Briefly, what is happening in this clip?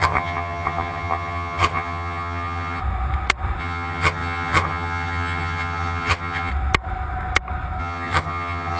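Wind rushing over the camera of a tandem paraglider in flight, with a low rumble, a single wavering tone and frequent sharp clicks.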